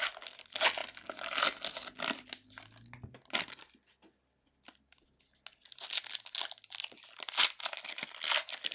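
Foil wrappers of 2018 Donruss football card packs torn open and crinkled by hand, crackling in quick irregular bursts. There is a pause of about two seconds near the middle.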